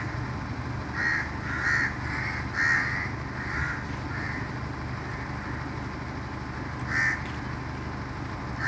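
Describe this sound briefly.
Crows cawing repeatedly, in short calls that come singly or two or three at a time.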